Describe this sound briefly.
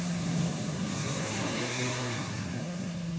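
Ford F-150 pickup engine through a Flowmaster dual turndown exhaust, revved up and down several times.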